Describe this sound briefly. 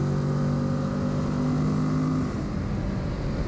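Kawasaki Z650's parallel-twin engine running under way.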